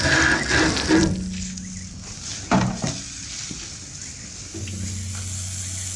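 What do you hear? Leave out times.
Garden hose spraying water onto a burnt-out microwave oven's hot metal, hissing and sizzling.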